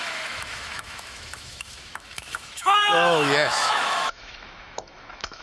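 Table tennis rally: the celluloid ball clicking sharply off the bats and table, a hit every third to half a second. About three seconds in, a loud shouted voice breaks in for about a second and a half, then the clicks resume.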